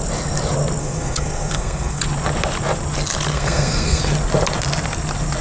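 Scattered sharp clicks and soft tearing as grilled rib bones are pulled apart from the spiced meat by hand. Behind them run a steady high-pitched drone of insects and a low steady hum.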